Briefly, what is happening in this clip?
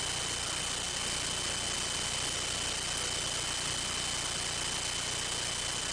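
Steady loud hiss with a thin high-pitched whine and a low hum underneath, unchanging throughout; no speech comes through.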